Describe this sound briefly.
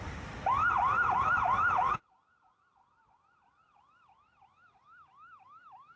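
Street traffic noise.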